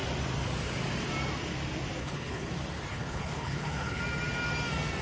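Street ambience: a steady rumble of passing road traffic with a continuous background hiss.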